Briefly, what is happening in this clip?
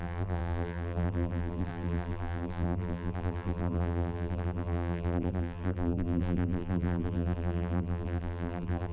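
Wind buffeting the microphone of a camera riding on a road racing bike at speed: a steady, loud rushing with a heavy low rumble.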